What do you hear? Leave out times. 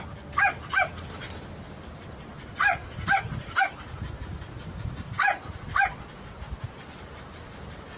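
Cavalier King Charles Spaniels barking in short, sharp, high yips, mostly in quick groups of two or three with pauses between.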